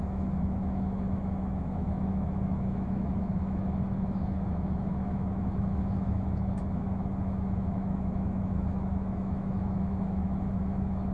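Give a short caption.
Steady low mechanical hum with a constant drone, like an idling engine or machine.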